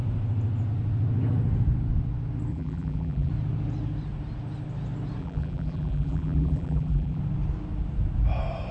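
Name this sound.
motor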